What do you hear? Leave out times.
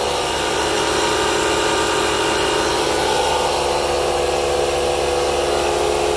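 Several cordless tire inflators running together, a steady buzzing drone of small motors and piston pumps working against rising tire pressure.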